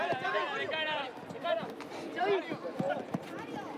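Voices calling out on a football pitch during play: several short shouts, fainter than the match commentary.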